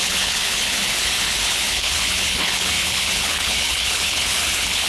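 Pork belly sizzling on a large hot stone slab grill: a steady hiss of frying fat with small crackles. It cuts off abruptly near the end.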